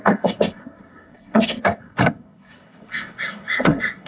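A rebuilt Lewmar sailboat winch being reassembled: its metal drum is set down on the base and turned by hand, giving a series of sharp metallic clicks and knocks. Near the end comes a quick run of ratcheting clicks as the drum is spun.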